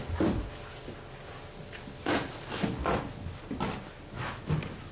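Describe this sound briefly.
Knocks, clatters and scrapes as flat painted flame props are set down on a dirt floor.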